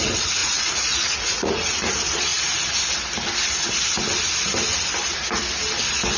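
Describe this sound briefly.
Minced meat sizzling in a non-stick frying pan, stirred with a wooden spatula. The spatula knocks and scrapes against the pan at irregular moments over the steady hiss of the frying.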